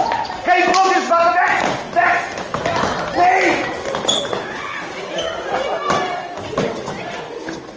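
Several children's high voices calling out and shrieking, loudest in the first few seconds and then dying down, with scattered thumps and knocks as they move about and drop onto the floor.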